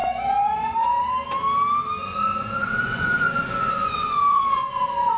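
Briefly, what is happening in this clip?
Fire engine sirens responding to a call, heard from inside the cab.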